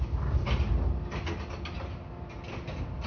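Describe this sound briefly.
Air-operated sliding passenger doors of a 415 series 500-subseries EMU opening at a station stop.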